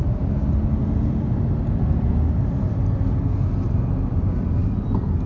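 Steady low rumble of a moving vehicle with road noise.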